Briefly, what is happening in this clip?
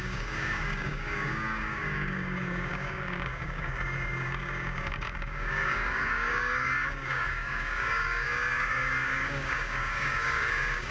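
Ariel Atom's engine driven hard on a race track, its note repeatedly rising under acceleration and dropping at gear changes and braking, over a steady rush of noise in the open cockpit.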